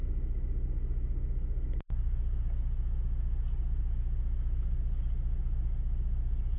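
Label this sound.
rumble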